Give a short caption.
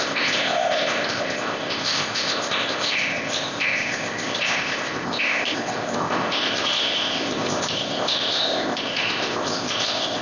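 Water from a tap running in a thin stream into a stainless steel sink, a steady splashing.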